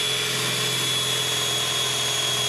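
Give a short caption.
Electric hand mixer running steadily with a high-pitched whine, its beaters whipping a still-liquid mix of sugar, canola oil and eggs in a glass bowl while it is creamed toward a butter-like consistency.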